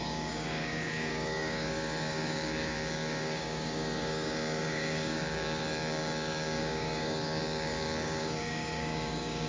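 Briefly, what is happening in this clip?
Corded electric dog-grooming clippers running steadily, their blade shaving close through a dog's coat with a constant motor hum.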